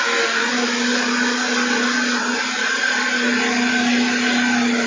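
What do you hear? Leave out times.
Britânia countertop blender motor running hard on a jar packed with thick guava pulp; the owner calls it a weak blender that he has overloaded.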